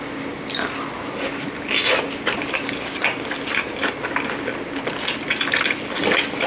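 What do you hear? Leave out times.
Close-miked chewing and crunching of thin-crust pizza, with many sharp crisp bites and mouth clicks scattered through, over a faint steady low hum.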